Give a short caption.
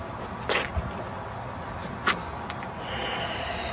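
A balloon being blown up by mouth.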